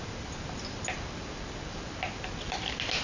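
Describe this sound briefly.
A small flower-food packet crinkling in the fingers as it is emptied into a glass vase.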